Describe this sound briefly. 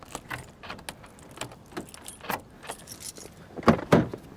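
Objects being handled: a run of light clicks and rattles.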